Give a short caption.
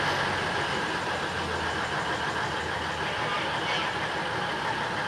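Diesel locomotive engine idling steadily.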